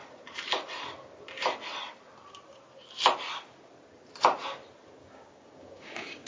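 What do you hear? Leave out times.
Kitchen knife slicing green bell peppers on a wooden cutting board.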